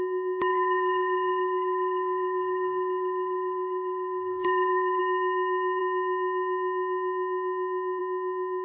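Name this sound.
bell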